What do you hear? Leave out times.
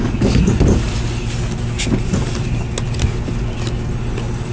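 Stiff chrome-finish trading cards handled by hand: a few sharp clicks and slides of card stock as they are flipped through, over a steady low hum.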